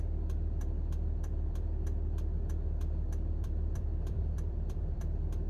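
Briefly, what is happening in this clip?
A stopped vehicle's engine idling with a steady low hum, heard from inside the cab.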